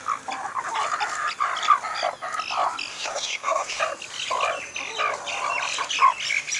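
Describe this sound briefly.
Chickens clucking, with the thin high cheeping of a chick.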